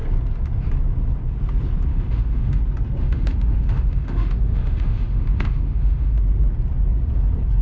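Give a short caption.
Steady low rumble of a passenger train carriage running on the rails, heard from inside.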